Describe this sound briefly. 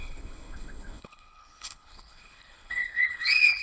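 Blue magpie calling.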